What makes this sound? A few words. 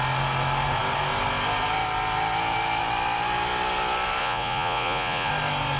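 race car engine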